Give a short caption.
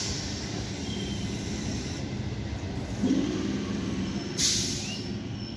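Electric multiple unit local train coaches running past, wheels rumbling on the rails with a few sharp clanks.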